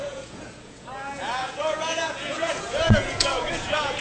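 Background voices calling out, starting about a second in after a brief lull, with one sharp thud, the loudest sound, about three seconds in.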